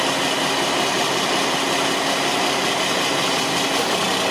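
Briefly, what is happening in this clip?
Heavy diesel truck engine idling steadily.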